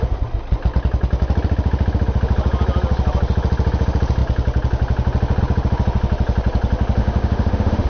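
Royal Enfield single-cylinder motorcycle engine running with a steady rapid thud of exhaust pulses as the bike moves slowly. The revs pick up about half a second in and ease off near the end.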